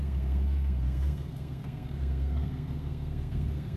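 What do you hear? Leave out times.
Nissan Patrol K160's engine running steadily under load.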